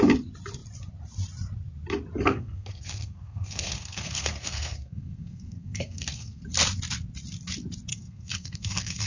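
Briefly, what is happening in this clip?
Plastic cling film crinkling and rustling as hands wrap it around a bunch of parsley. Scattered rustles come first.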